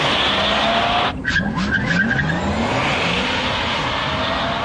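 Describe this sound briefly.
Porsche Taycan Turbo S accelerating away, its electric drive sound (a futuristic 'Jetson'-like whir) rising in pitch in repeated sweeps over tire and road noise.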